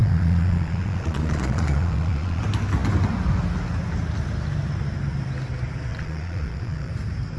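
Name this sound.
road traffic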